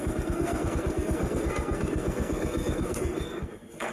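Motorcycle engine idling, a steady rapid putting beat that fades out near the end, with a sharp click just before it dies away.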